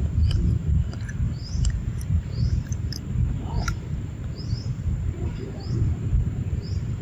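Small birds chirping: short, high, rising notes repeated about once or twice a second, over a steady low rumble and a few faint clicks.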